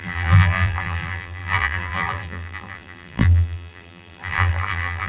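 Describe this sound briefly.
Handling and rustling noise on a bow-mounted camera as the player moves with a paintball Airrow bow, with a low rumble.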